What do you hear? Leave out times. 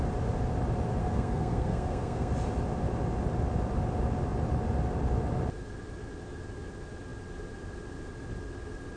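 Razer Core X eGPU enclosure's stock 120 mm intake fan and power-supply fan running at idle.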